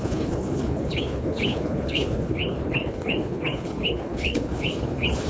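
A bird calling a long, even run of short falling chirps, about three a second, that starts a little over half a second in, over a faint outdoor background.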